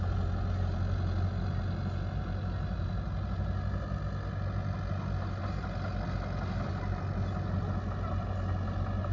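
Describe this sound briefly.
Heavy diesel engines of earthmoving machinery (a bulldozer and dump trucks) running steadily, with a few short clicks or knocks scattered through.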